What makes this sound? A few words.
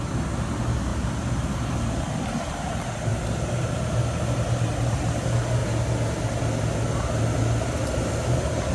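machine rumble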